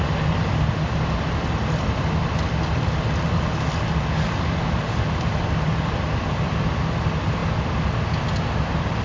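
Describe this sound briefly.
An engine running steadily, a low drone with a constant hum, and faint clicks now and then.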